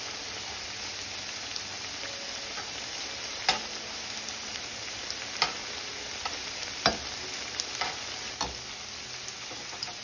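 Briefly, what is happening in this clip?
Piyaju (lentil-and-onion fritters) sizzling steadily as they deep-fry in a pan of hot oil.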